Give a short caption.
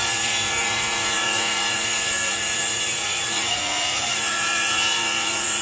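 Jobsite table saw ripping a long board lengthwise: the motor's steady whine under the noise of the blade cutting through wood.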